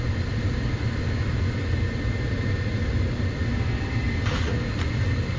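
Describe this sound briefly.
Steady low hum and rumble of running HVAC machinery.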